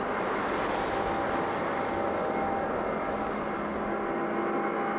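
Jet engines of a McDonnell Douglas MD-10-10F freighter (three General Electric CF6 turbofans) running on the runway. A loud, even noise with a few faint, steady whining tones over it.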